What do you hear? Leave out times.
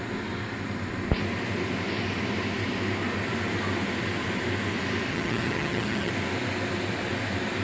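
Steady machine hum with hiss.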